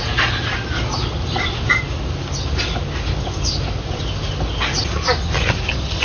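Chickens clucking, with scattered short bird chirps over a low steady rumble.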